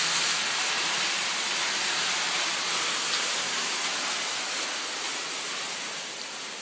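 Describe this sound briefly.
Heavy rain and hail coming down in a steady, loud hiss, with a couple of sharp ticks.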